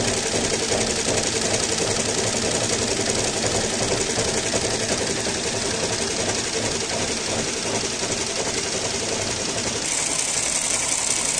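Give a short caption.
Multi-needle computerised embroidery machine stitching gold thread into fabric: a steady, rapid, even chatter of needle strokes.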